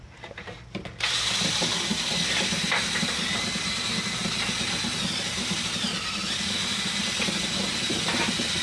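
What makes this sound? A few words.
cordless drill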